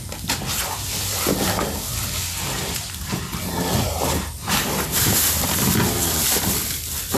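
Cow calving, giving several short, low groaning calls while birth fluid splashes and hisses onto the wet ground, loudest about halfway through.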